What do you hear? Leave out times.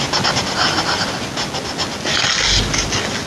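Coloured pencil shading on paper.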